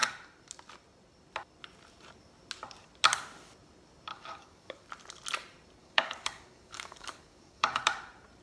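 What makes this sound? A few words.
plastic packaging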